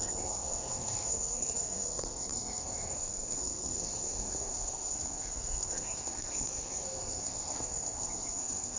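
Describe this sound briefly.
Steady high-pitched insect chorus, buzzing without a break.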